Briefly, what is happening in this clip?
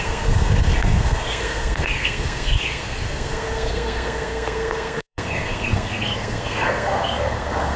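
Outdoor ambience.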